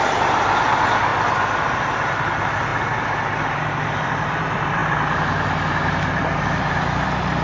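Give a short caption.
Semi truck diesel engines running at low speed.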